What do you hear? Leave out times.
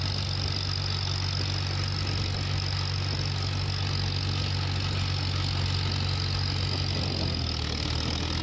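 Farmall Super MTA tractor's four-cylinder engine running under load as it pulls away with a cultipacker.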